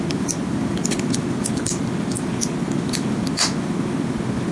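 Small plastic building-brick pieces clicking as they are pressed and snapped together by hand: a run of faint ticks, with a sharper snap about one and a half seconds in and the loudest about three and a half seconds in.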